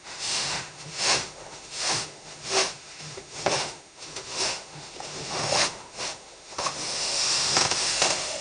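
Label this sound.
cloth wiping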